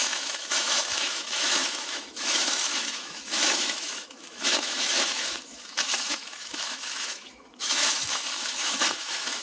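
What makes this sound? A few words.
footsteps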